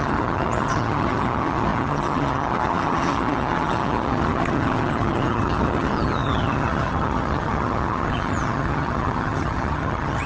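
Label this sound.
engine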